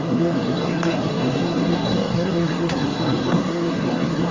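Steady mechanical hum holding several steady tones, broken by four short sharp clicks. The last two clicks, about two and a half seconds in and half a second apart, are the loudest.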